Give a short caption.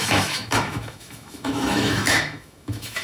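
Paper rustling and light knocks as sticker sheets, cardstock and a notebook are handled and set down on a tabletop.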